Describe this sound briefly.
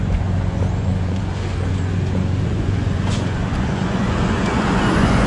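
A car driving past on the road.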